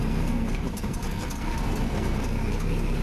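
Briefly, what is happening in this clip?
Tractor diesel engine running steadily at an even speed.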